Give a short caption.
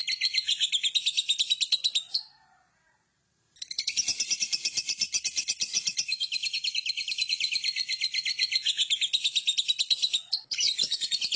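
Lovebird ngekek.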